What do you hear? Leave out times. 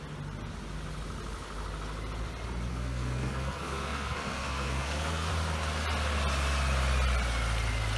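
Mahindra Thar 4x4's engine pulling the jeep out of a stream and up a mud bank, growing louder as it approaches and passes close by. A whine falls in pitch as it goes past.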